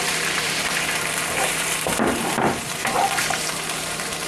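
Pad thai sauce sizzling in a hot nonstick wok with sautéed shallots while being stirred with a wooden spatula. Two sharp knocks come a little over two seconds in.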